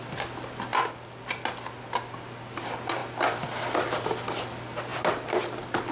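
Irregular clicks and taps with light rustling as the back panel of a small box is fitted and snapped shut over a filling of vase-filler balls.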